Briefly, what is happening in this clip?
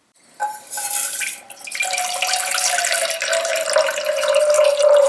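Water poured from a bottle into an enamel saucepan: a steady splashing stream with a ringing tone that slowly falls in pitch and grows louder.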